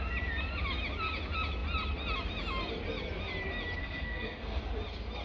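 A bird calling a rapid run of short repeated chirping notes, with a longer held whistled note about three and a half seconds in, over a steady rumble of wind on the microphone.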